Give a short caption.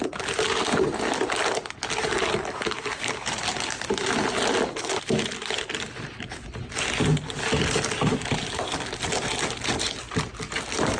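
Plastic zip bags and papers crinkling and rustling as hands rummage through a polyethylene storage case.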